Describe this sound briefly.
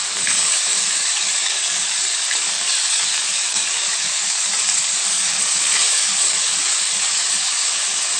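Chicken pieces sizzling steadily in hot oil in a wok as they are browned.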